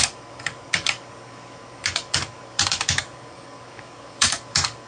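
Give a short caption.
Typing on a Tandy TRS-80 Color Computer 2 keyboard: sharp key clicks, some single and some in quick runs, at an uneven pace with short pauses between.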